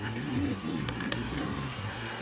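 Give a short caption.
1984 Yamaha FJ1100's air-cooled inline-four engine running as the motorcycle is ridden at low speed, the revs rising and falling several times as the throttle is opened and closed.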